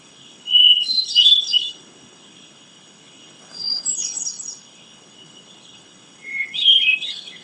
Ledge overlooking Ashokan Reservoir on the Phoenicia-East Branch Trail, Shandaken, NY, USA - Catskill sunrise birdsong and breeze
June 2014